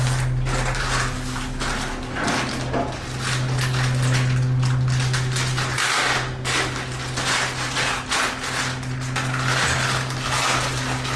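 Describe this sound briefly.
Packing wrap crinkling and rustling in irregular bursts as it is handled and pulled from roof-rack bars, with a steady low hum underneath.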